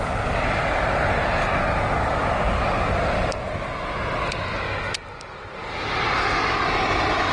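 Boeing 777-200ER jet engines on final approach, a steady rushing noise that dips briefly in the middle, then swells toward the end as the airliner nears. A few sharp clicks sound around the middle.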